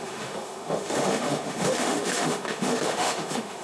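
Cardboard shipping box being opened by hand: after a quiet second, a run of irregular scrapes, rustles and clicks of cardboard and packing tape for about three seconds.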